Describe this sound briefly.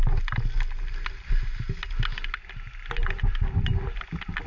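Tall dry grass rustling and crackling as a person pushes through it on foot, with footsteps and irregular snapping of stems against the body and gear.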